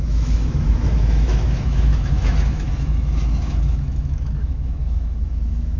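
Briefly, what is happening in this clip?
Steady low rumble of a car driving on city roads: engine and tyre noise heard from inside the cabin.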